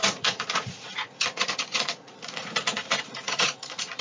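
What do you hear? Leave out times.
Hand screwdriver undoing the screws on an LCD TV's plastic back cover: a busy run of small clicks, ticks and scrapes.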